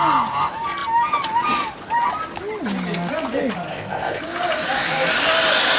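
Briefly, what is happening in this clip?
Soft, indistinct voices with wavering pitch.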